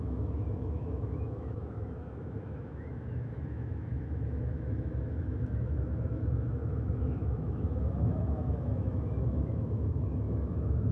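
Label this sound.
ambience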